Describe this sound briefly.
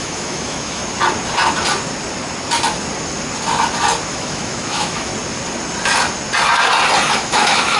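A metal masonry tool tapping on brick.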